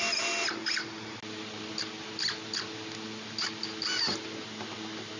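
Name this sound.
power drill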